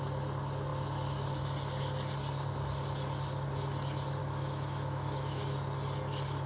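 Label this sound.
lathe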